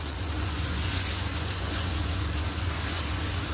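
Chicken pieces sizzling steadily as they fry in oil and masala in a nonstick karahi, at the browning (bhuna) stage where the oil starts to separate. A steady low hum runs underneath.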